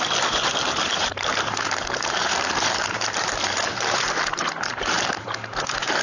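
Plastic snack bag crinkling loudly as hands squeeze and turn it over: a dense, continuous crackling rustle.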